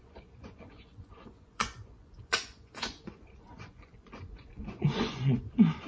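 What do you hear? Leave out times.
Close-miked eating of homemade chips and a sandwich: a steady run of sharp crunches and wet chewing.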